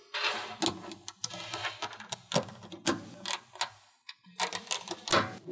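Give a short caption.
Magnetic balls clicking and rattling against each other as they are snapped together and shuffled by hand.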